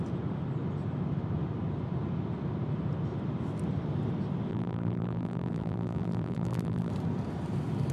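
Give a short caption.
Steady road and engine noise inside a moving car's cabin.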